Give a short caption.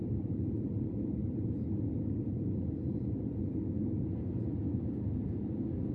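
Steady roar inside a jet airliner's cabin on the approach to landing, heard from a window seat over the wing: the underwing turbofan engine and the rush of air as a deep, even rumble with a faint steady hum on top.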